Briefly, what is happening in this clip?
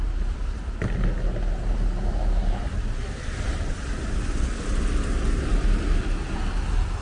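Street traffic on a wet, slushy road over a steady low rumble.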